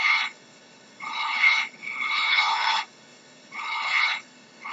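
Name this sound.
animal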